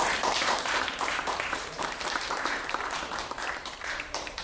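Audience applauding, a dense patter of clapping that is loudest at the start and thins out and dies away near the end.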